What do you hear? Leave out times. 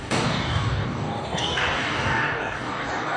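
Volleyball rally in a reverberant sports hall: players and spectators shouting and calling, with sharp thuds of the ball being struck and hitting the court floor.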